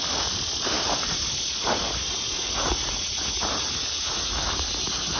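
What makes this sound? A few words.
footsteps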